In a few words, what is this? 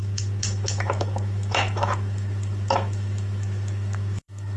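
ignition spark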